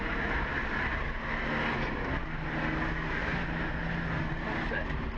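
Off-road 4x4's engine running under load at fairly steady revs, heard from inside the cab.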